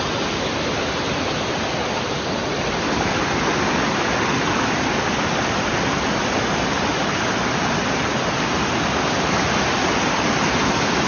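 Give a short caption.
Small waterfall cascade.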